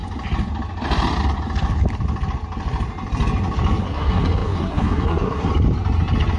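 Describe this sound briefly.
A tractor engine runs steadily as it pulls a plastic mulch-film laying machine.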